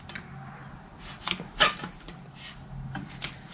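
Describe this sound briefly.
Eastwood tabletop sheet-metal shrinker worked by hand in small increments on a steel patch panel: about nine short, irregularly spaced clicks and clunks of the jaws and the sheet being moved. The strokes are shrinking the panel's edge so that it curves to the fender's contour.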